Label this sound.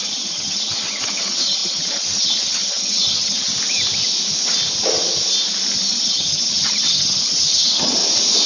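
insects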